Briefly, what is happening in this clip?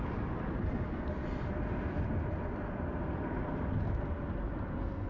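Steady low rumble of a vehicle.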